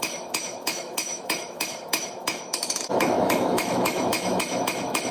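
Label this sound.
hammer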